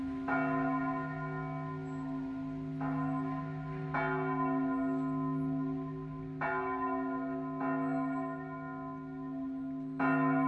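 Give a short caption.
Church bells of the Duomo di San Giorgio tolling a death knell.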